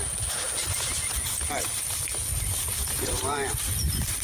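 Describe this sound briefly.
Sheep bleating several short times as a herding dog works the flock, with irregular hoofbeats on dirt.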